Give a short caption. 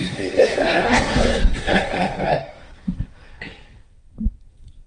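Ping pong balls tossed at plastic cups.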